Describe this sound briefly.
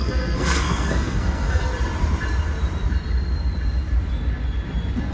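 Amtrak Superliner passenger cars rolling past close by: a steady low rumble from the wheels and trucks, with thin, high wheel-squeal tones coming and going.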